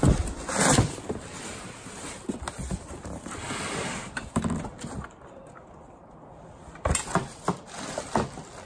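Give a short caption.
Kitchenware being rummaged in a cardboard box: stainless steel pots, lids and plastic containers knocking and clinking against each other in irregular bursts.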